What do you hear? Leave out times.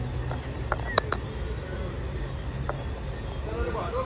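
Players on a football pitch calling out in short shouts, with a few sharp thuds of a ball being kicked and a steady low rumble underneath.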